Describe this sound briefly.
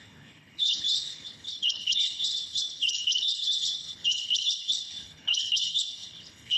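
Rain quail calling.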